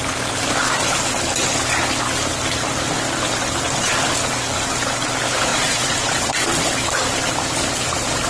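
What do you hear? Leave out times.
Food cooking in a pan with a steady hiss, and a utensil clinking sharply against the pan now and then.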